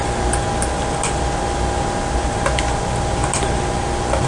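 A handful of sharp, irregularly spaced computer mouse clicks over a faint steady hum.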